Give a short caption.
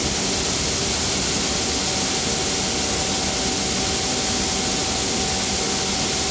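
Freight cars of a Norfolk Southern mixed freight rolling past close by: steel wheels on the rails make a loud, steady rolling noise.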